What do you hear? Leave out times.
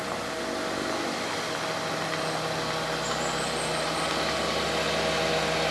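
An old saloon car's engine running at low speed as the car rolls slowly closer, getting gradually louder.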